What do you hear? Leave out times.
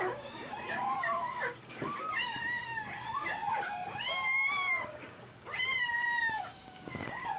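A mother cat and her kittens mewing over one another while they eat.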